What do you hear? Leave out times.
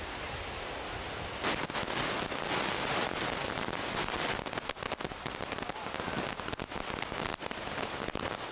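Steady noise of wind and surf on an open beach.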